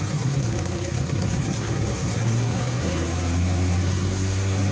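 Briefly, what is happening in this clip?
Farm machine's engine running steadily with a low, even hum, its pitch shifting slightly a couple of times.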